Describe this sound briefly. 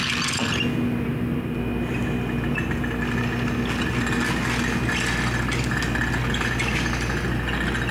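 Small toy trains pushed along by hand, their wheels and couplings rattling and clinking, over a faint steady hum.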